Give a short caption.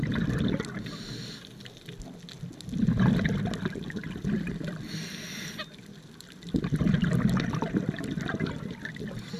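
Scuba diver breathing through a regulator underwater.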